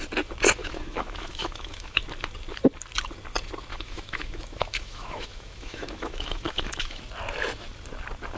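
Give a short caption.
Close-miked chewing and mouth sounds of a person eating a spoonful of rice, irregular wet clicks and smacks, with a metal spoon now and then clinking and scraping in a steel bowl.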